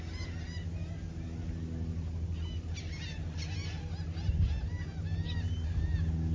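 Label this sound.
seagull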